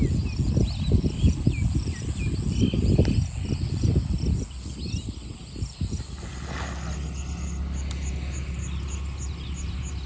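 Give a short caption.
Outdoor pondside ambience.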